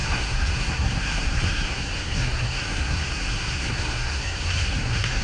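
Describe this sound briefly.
Speedboat's outboard motor running steadily at speed, a constant low hum, with wind buffeting the microphone and water rushing along the hull and wake.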